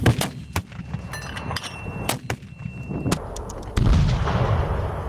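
Mortars firing: a sharp report just after the start, then several more cracks of varying strength over the next three seconds. About four seconds in, a loud, steady noise with a heavy low rumble takes over.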